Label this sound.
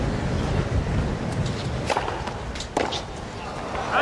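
tennis match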